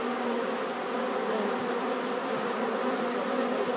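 Honeybees buzzing around their hives, a steady hum that holds level throughout.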